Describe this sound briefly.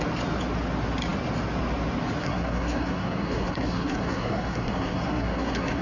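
Topps baseball trading cards slid one by one off a stack held in the hand: soft papery sliding of card on card.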